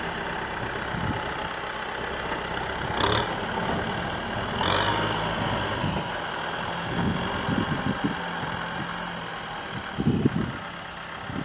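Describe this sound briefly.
Kubota M6040SU tractor's diesel engine running steadily while it pulls a disc plough through dry ground.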